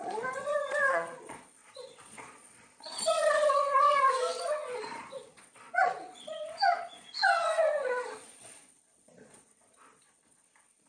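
Weimaraners play-fighting, making drawn-out whining, howl-like play vocalizations: about five calls that mostly fall in pitch, the longest over two seconds. They die down to faint short sounds in the last few seconds.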